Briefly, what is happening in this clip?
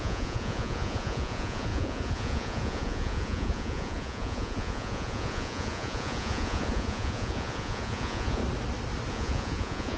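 Wind buffeting the microphone on the ferry's open deck, over the steady low drone of the ship's engines and water churning in the propeller wash as she manoeuvres at the berth.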